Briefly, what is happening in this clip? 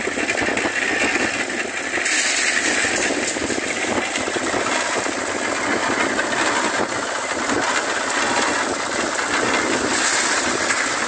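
Portable drum concrete mixer running: its small engine chugs steadily while the drum turns with a load of cement and gravel, making a continuous clattering churn.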